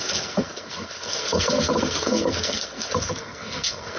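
Light rustling, scratching and small clicks of craft supplies being handled and moved about on a work table, busiest in the middle, with a sharper click near the end.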